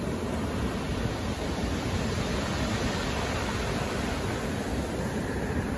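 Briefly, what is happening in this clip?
Rough sea surf breaking and washing up onto a pebble beach: a steady rush of waves with no separate knocks.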